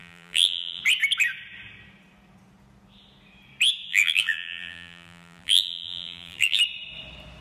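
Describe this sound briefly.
Red-whiskered bulbul singing.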